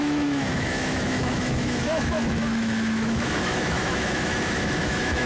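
Towing motorboat's engine running at speed under heavy wind and water noise. Its pitch steps down a little about half a second in and again about one and a half seconds in, then rises near the end.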